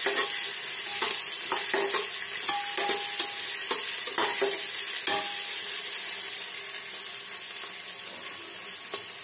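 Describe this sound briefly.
Chopped onions with crushed ginger and garlic sizzling in oil in a pressure cooker.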